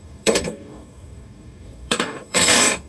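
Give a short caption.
Metal parts of an angle grinder stand being handled and adjusted by gloved hands: scattered clinks, taps and short rubbing scrapes of steel on steel.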